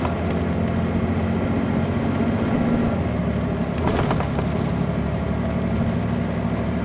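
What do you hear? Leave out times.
Caterpillar C13 ACERT diesel engine of a 2006 MCI D4500CL coach, heard from on board while the bus is under way: a steady low drone.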